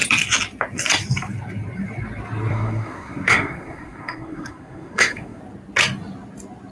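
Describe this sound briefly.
A vintage baseball card and a thin plastic card sleeve being handled.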